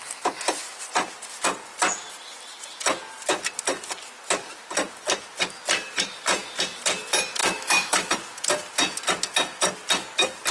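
Hammer tapping on a brake rotor to free it from over-tightened parking brake shoes: sharp metal knocks, scattered at first, then settling into about three a second, with a quick cluster of knocks near the end.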